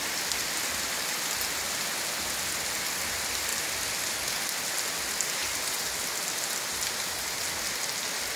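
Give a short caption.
Heavy rain falling steadily, a dense even hiss.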